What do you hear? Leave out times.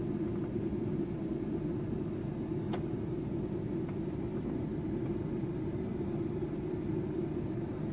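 Steady drone of a Chevrolet Optra running while parked, heard from inside its cabin, with engine and air-conditioning hum together.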